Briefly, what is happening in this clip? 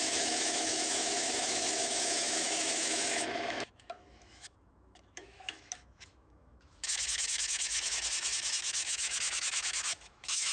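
Sandpaper rubbing against a walnut plate spinning on a wood lathe.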